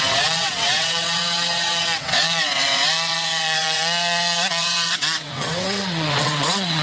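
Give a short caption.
Small youth dirt-bike engines revving up and down as the riders work the throttle.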